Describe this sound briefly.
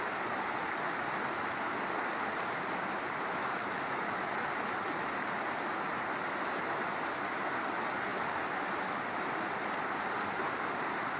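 Rain-swollen mountain river rushing steadily.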